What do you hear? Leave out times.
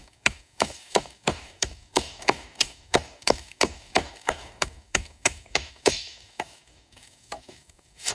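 A Terava Skrama 240 carbon-steel bush knife chopping wood.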